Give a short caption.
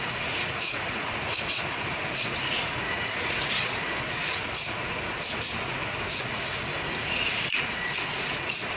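Small DC gear motors of a two-wheeled robot car whirring steadily.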